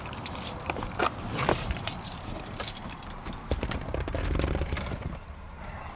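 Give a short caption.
Handling noise from a camera being moved around inside a parked car: knocks, rustles and scattered sharp clicks.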